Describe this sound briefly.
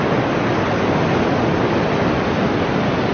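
Ocean surf.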